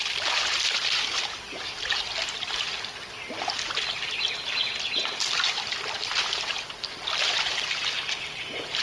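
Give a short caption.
Water splashing and churning from a swimmer's continuous strokes while swimming in place in an above-ground pool.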